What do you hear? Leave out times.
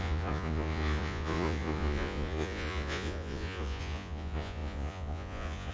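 Passenger railroad cars rolling past close by, their wheels clicking and clattering over the rail joints over a low rumble. The sound eases as the last coach moves off.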